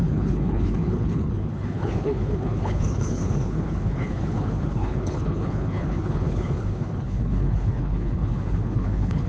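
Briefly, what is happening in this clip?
Steady low jet-engine and airflow noise inside the economy cabin of an Airbus A330-300 airliner in flight.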